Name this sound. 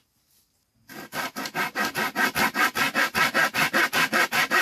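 hammer and handsaw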